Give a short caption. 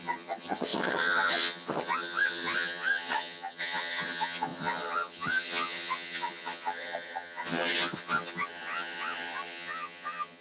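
Three-week-old Pembroke Welsh Corgi puppies squeaking and whimpering as they play: many short, high squeaks in quick succession.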